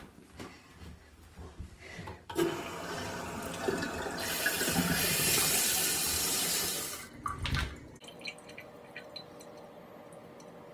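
Water running from a bidet faucet and splashing into the ceramic bowl. It starts a couple of seconds in, grows louder partway through, and stops suddenly when the tap is shut off about five seconds later.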